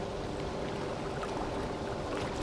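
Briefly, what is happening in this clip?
Tugboat's diesel engines running with a steady drone over churning, rushing water from its propeller wash as it pushes against a container ship's hull, with a few scattered knocks.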